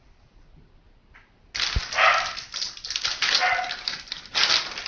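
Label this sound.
plastic bag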